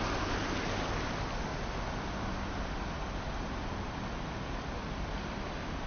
Santos, Brazil - Mar de Santos / Sea of Santos
Mar de Santos, entre os canais 4 e 5. Sea of Santos, between the 4th and 5th canals of the city. Recorded using TASCAM DR-05